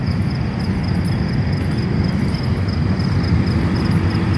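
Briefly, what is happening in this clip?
Insects trilling continuously, a high, fast-pulsing buzz that holds steady, over a low steady rumble of outdoor background noise.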